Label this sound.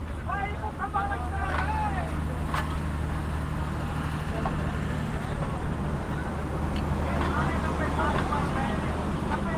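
diesel train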